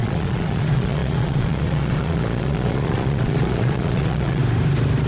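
A steady low mechanical hum, constant throughout, with a few faint ticks near the end.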